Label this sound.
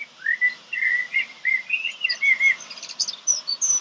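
songbird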